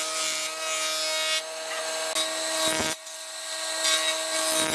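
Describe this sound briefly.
Woodworking power machinery.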